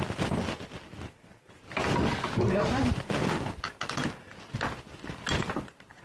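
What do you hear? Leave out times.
Scattered knocks and thunks of workshop objects being handled and moved while someone rummages to get out a router cutter, with a cluster of sharp clicks late on.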